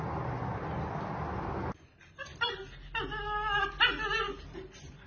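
A steady rushing noise cuts off about two seconds in. Then a dog whines and yips in a run of short cries that rise and fall in pitch.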